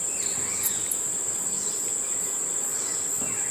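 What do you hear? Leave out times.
A steady, high-pitched insect chorus drones throughout.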